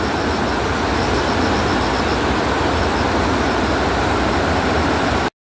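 Steady rush of running water, with faint, quickly repeated high chirps in the first half.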